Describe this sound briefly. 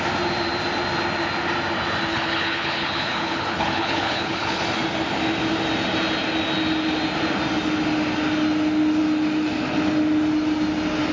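McDonnell Douglas MD-11 trijet taxiing close by, its three turbofan engines running at taxi power: a steady jet whine over a low hum.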